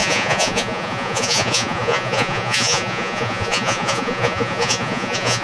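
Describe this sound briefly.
Irregular clicks and light ticks of thin aluminium drink-can pieces being pressed and worked together by hand as a cut can section is pushed inside another, over a faint steady hum.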